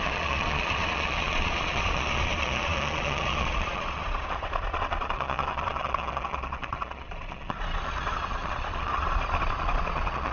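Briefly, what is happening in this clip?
Motorized toy trains running on plastic track: a steady whir of small electric motors and gears.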